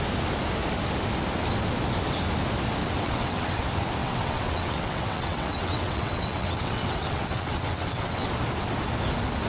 Soundscapes > Nature
A morning recording at Croxall Lakes, Staffordshire.